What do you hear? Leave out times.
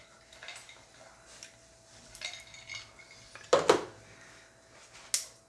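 Small clicks and rustles of a glass hot-sauce bottle being handled while its plastic cap seal is picked at and peeled off.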